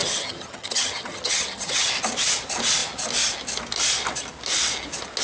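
Hand-held trigger spray bottle squirting liquid onto a glass mirror in quick repeated bursts, about two to three short hissing squirts a second.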